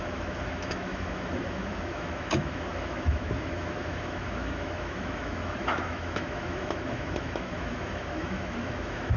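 A steady low mechanical hum with a faint constant tone, broken by a handful of short, sharp clicks and taps scattered through it.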